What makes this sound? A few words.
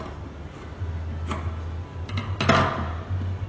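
scissors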